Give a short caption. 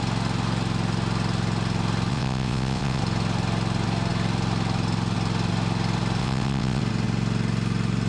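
Riding mower's 20 HP Kohler V-twin engine running on a test run of its newly replaced deck spindle and belt.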